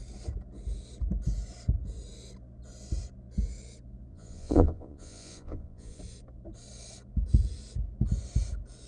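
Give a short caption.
Barn owl nestlings' food-begging calls.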